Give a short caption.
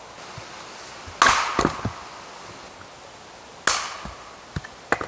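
Wood being chopped with a hatchet and an axe on a chopping block. Irregular, lighter knocks come first.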